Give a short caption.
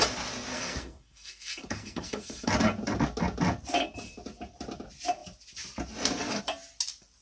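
An antique cast-iron meat slicer being handled and turned over on a wooden bench: knocks, scrapes and clatter of its iron frame and loose metal parts against the wood, in several bursts with short pauses between them.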